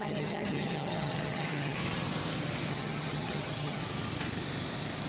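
A motor vehicle's engine running by on the road, its sound slowly fading away, over outdoor street noise.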